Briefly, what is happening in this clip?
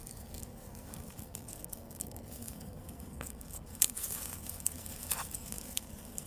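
Dry pine needles and twigs crackling and rustling in irregular bursts with sharp snaps.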